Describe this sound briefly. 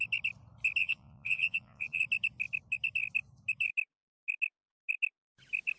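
Female common quail calling.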